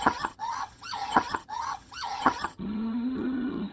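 A pet degu making short, sharp squeaking calls in quick succession, about two a second, in protest at being touched while it eats: an angry, threatening degu. Near the end the sound cuts abruptly to a lower, drawn-out tone.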